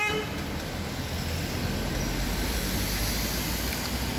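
Steady street traffic noise with a low rumble, and one short beep just after the start.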